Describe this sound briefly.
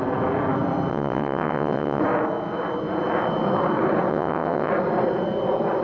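F-35A Lightning II's single Pratt & Whitney F135 turbofan as the jet flies its display pass.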